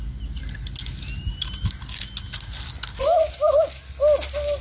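Sharp crunching and tearing clicks of raw sugarcane stalks being bitten and chewed. About three seconds in, a steady high whine sets in, with a run of short warbling bird-like calls.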